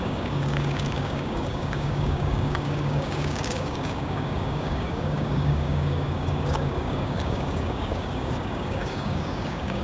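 Outdoor ambience: a steady haze of noise with a low engine hum that comes and goes, and scattered faint clicks.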